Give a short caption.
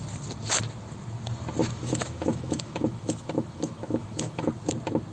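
A run of small, irregular clicks and knocks.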